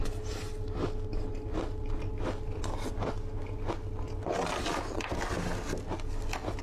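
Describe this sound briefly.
Shaved ice being bitten and chewed close to a clip-on microphone: a dense, irregular crunching and crackling that goes on with every mouthful, with a few busier patches of crunching. A metal spoon scrapes the plastic tub now and then as she scoops more ice.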